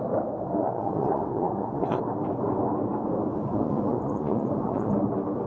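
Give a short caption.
Steady, loud rumbling roar of fighter jets flying overhead.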